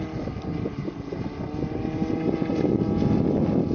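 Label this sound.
model aircraft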